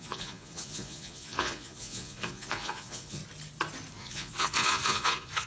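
A ring of keys jingling with footsteps, then a louder burst of metal clinks and clacks about five seconds in as a key opens the metal cover of a Simplex fire alarm pull station.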